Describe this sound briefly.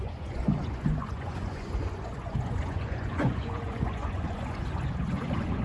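Small creek running over a shallow, rippling bed: a steady rushing hiss.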